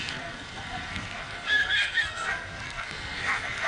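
Whippets waiting in the starting boxes yelping with excitement, a quick run of about three high-pitched yelps about two seconds in.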